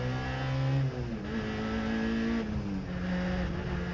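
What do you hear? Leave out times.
Race car engine heard from inside the cockpit under hard acceleration.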